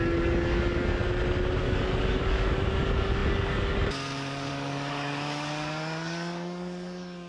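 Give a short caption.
Arctic Cat 440cc two-stroke twin snowmobile engine driving a motorcycle at road speed, its pitch climbing steadily as it accelerates, half-buried under heavy wind rush on the microphone.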